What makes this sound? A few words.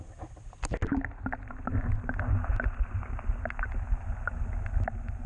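underwater camera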